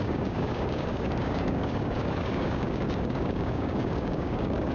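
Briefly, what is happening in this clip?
Steady, loud rushing noise, heaviest in the low end, with no breaks or distinct events.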